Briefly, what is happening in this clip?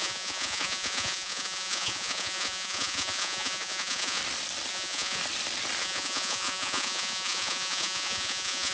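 Broccoli and bell pepper strips sizzling as they stir-fry in a nonstick pan, with a steady hiss.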